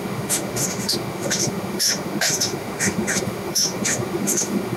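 Pen scratching faintly across paper in short, irregular strokes as a diagram is drawn by hand, with a few louder strokes along the way.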